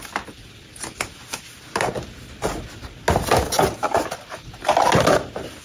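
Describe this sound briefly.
Plastic baby bottles and small cardboard boxes being set down into a clear plastic storage bin.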